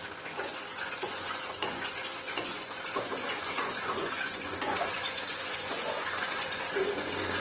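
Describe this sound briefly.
A French toast slice (egg-and-milk-soaked bread) shallow-frying in hot oil in an aluminium pan, sizzling and crackling steadily.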